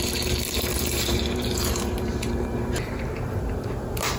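Liquid poured from a glass measuring cup into a steel bowl of dry cake mix, a faint pour. A single sharp click about four seconds in.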